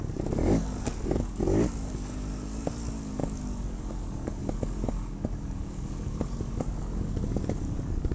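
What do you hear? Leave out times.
Trials motorcycle engines running at low revs over rough ground, with frequent knocks and rattles from the bike over bumps.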